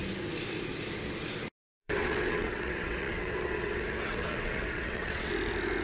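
A model gravel trommel screen turning, with sand pouring through it in a steady hiss. After an abrupt cut, an RC model excavator works in sand with a steady mechanical hum.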